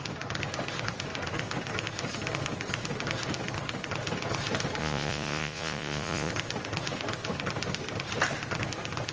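Speed bag punched in a fast, unbroken rhythm, the bag rattling off its overhead rebound board in a dense, even patter of many hits a second.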